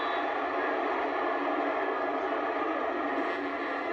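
Stadium crowd noise from a televised football game, a steady wash of cheering after a quarterback is hit on third down. It is heard thinly, with no bass, through a TV speaker.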